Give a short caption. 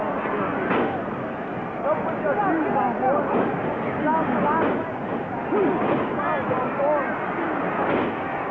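Large arena crowd yelling and screaming steadily, many voices overlapping, during a wrestling brawl in the ring.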